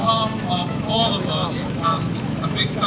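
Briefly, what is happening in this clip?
A man's voice speaking into a handheld microphone, over a steady low rumble.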